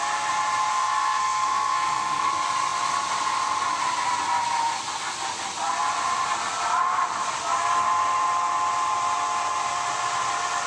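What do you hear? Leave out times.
Steam locomotive whistle blowing several long, drawn-out blasts, the pitch sagging as some blasts end, over a steady hiss of steam.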